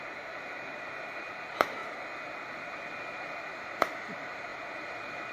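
Home IPL hair-removal handset firing automatically: two sharp clicks about two seconds apart, one for each light pulse, over a steady hiss with a faint whine underneath.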